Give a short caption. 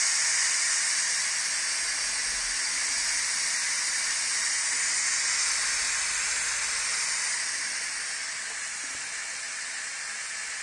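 Steam hissing out of the pressure-release vent of a Tefal CY505E40 Multi Cook electric pressure cooker while the release button is held down, letting off the pressure after cooking so the lid can be opened.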